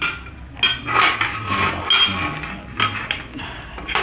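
Hinged iron kue semprong (egg roll) molds clanking and clinking as they are handled and opened, a run of sharp metal knocks with short ringing, loudest about two seconds in.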